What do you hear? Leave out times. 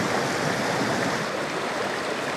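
Rushing water of a small, rocky trout stream running over stones and small cascades.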